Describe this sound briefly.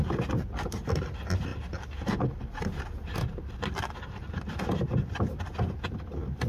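Hands working inside a car's tail-light housing among plastic connectors and wiring, making irregular small clicks, scrapes and rustles. A low steady hum runs underneath.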